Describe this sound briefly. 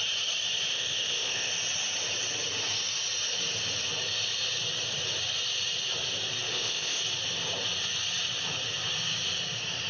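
Steam locomotive giving off a steady hiss of escaping steam as it pulls away with its train.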